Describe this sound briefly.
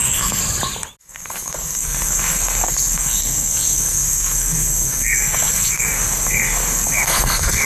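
Steady high-pitched buzzing of tropical forest insects along a creek.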